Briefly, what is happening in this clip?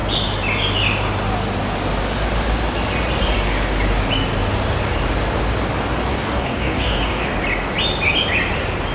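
Park ambience.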